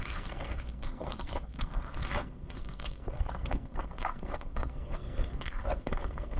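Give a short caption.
A person biting into and chewing crunchy Cheetos-coated rice paper rolls: a steady run of crisp, irregular crunches mixed with chewing.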